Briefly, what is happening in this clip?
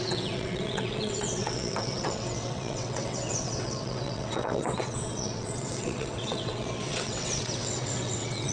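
Pages of a large, heavy book being turned by hand.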